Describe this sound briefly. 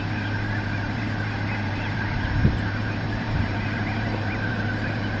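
A large flock of ducks and geese calling continuously, a dense distant chatter of overlapping honks and quacks, over a steady low hum, with a couple of soft handling bumps.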